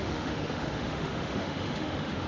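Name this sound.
bulldozer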